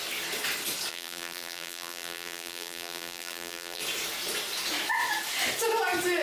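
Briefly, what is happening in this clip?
Bath tap running, a stream of water pouring into a partly filled bathtub with a steady rush.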